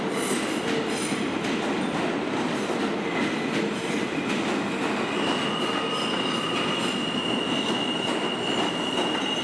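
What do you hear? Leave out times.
New York City subway train pulling into an underground station with a steady rumble of wheels and motors.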